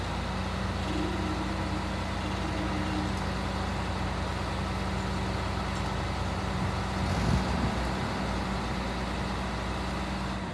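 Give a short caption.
Utility truck engine running at a steady idle.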